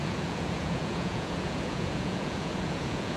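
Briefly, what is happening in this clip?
Steady rush of a mountain stream's flowing water.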